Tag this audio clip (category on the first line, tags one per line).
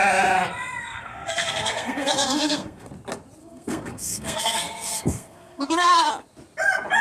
Sound effects > Animals
rooster
farm
barnyard
barn
goat
guineafowl
sheep
livestock